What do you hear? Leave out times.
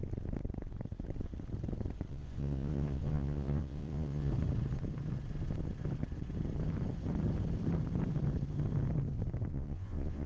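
Motorcycle riding along: wind buffets the mounted camera's microphone over the engine's low running note, which grows stronger in stretches and eases off in between.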